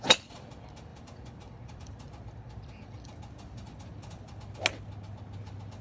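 Golf club striking a ball on a full swing: a single sharp crack about a third of half a second in, the loudest sound here. A second, quieter crack comes about four and a half seconds in.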